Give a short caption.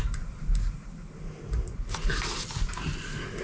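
Pen writing quickly on workbook paper: scattered small taps and scratches.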